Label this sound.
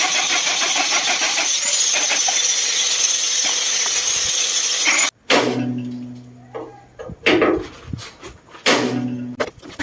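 angle grinder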